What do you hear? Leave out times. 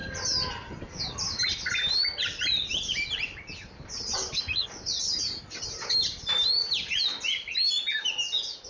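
A flock of small finch-like aviary birds chirping and twittering, many short high calls overlapping almost without a break, thinning briefly a couple of times.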